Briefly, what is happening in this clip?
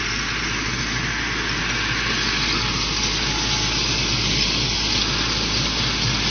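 Massey Ferguson 385 tractor's four-cylinder diesel running steadily as it works a rice field with its cutter.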